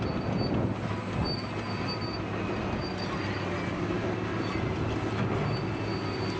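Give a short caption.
Caterpillar 953C track loader's diesel engine running steadily under load, with its steel tracks clattering and giving an on-and-off high squeal as it pushes dirt and rock.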